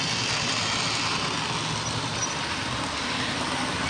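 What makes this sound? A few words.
model train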